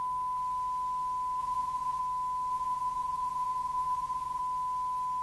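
Steady 1 kHz test tone from a CB radio receiving a signal generator's modulated test signal. This is the audio that a SINAD meter reads while the receiver is being aligned.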